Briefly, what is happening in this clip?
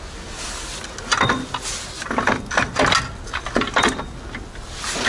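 Irregular metallic clicks and knocks of KamAZ truck drum-brake shoes being worked by hand onto the brake backing plate, the steel shoes clinking against the plate and hardware as they are pushed and shifted into place.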